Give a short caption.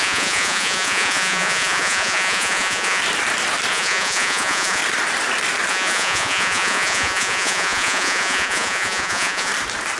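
Audience applauding.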